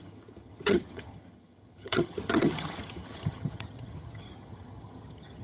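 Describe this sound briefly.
A series of sharp clicks and knocks from the bolt of a TOZ-8M single-shot .22 rifle being handled, as the shooter finds it unchambered and loads a round.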